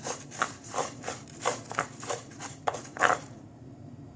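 Wooden spatula stirring raw rice grains in a dry non-stick pan, a rhythmic scrape-and-rattle of grains about three strokes a second: rice being dry-roasted. The stirring stops about three and a half seconds in.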